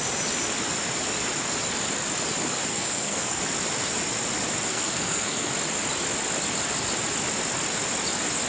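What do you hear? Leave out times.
Steady rush of a flowing river.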